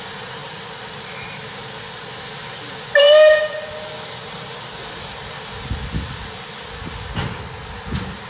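Steam locomotive whistle giving one short blast of just over half a second, rising slightly in pitch as it opens, over a steady hiss of steam from the locomotive. A few low thumps follow in the second half.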